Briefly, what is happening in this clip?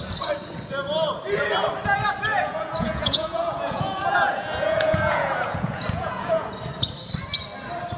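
Indoor basketball game: a ball bouncing on a hardwood court among sharp knocks, with players' and spectators' voices calling out, echoing in a large sports hall.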